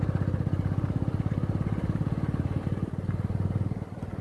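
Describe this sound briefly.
A vehicle driving along a rough forest road.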